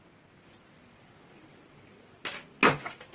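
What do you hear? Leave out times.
Light handling clicks and knocks.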